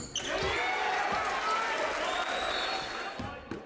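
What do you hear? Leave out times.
Basketball game sound on a hardwood court: the ball bouncing a few times, with players' and spectators' voices.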